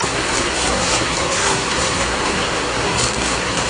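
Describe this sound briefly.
Scattered sharp crunches and clicks of blended bag ice being eaten, spooned from a glass bowl, over a steady background hiss.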